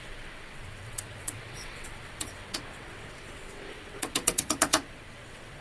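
Light metallic clicks and taps from brake pads and pad pins being fitted into a Brembo four-piston caliper: a few scattered clicks, then a quick run of about eight light taps about four seconds in as a small hammer taps a pad pin home.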